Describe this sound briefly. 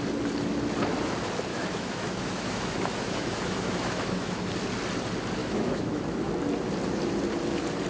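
A sportfishing boat's engines droning steadily, with water rushing and splashing along the hull.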